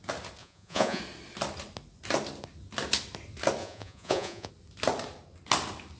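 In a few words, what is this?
footsteps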